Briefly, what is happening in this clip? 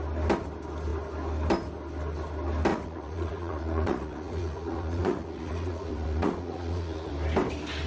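Razor barbed wire machine running.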